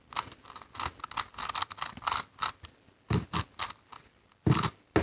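Megaminx faces being turned quickly through an algorithm: an irregular run of short plastic clicks and scrapes in quick clusters, with brief pauses between groups of turns.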